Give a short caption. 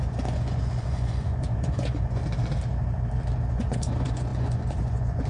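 A cardboard box being cut open and unpacked: scattered scrapes, clicks and rustles of a cutter slitting packing tape and cardboard flaps being handled.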